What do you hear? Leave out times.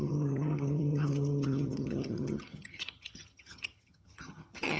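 A kitten eating dry cat food from a bowl, with many small clicks and crunches of kibble.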